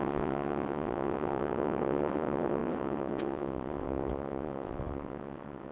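Jet airliner's engines going by and fading away: a broad rush of engine noise with a faint steady hum, slowly growing quieter as the aircraft moves off.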